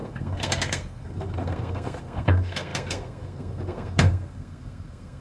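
Ratcheting torque wrench turning a 5 mm Allen bit on a dryer drum-bearing screw: two short runs of quick ratchet clicks, then single sharp clicks, the loudest about four seconds in.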